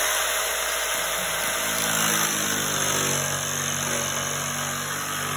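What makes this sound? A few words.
power tools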